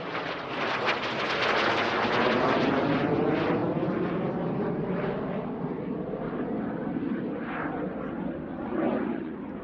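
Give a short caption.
Jet Provost's Viper turbojet making a display pass.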